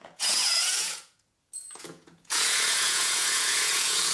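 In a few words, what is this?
cordless drill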